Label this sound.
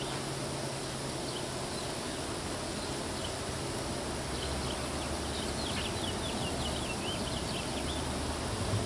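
outdoor ambience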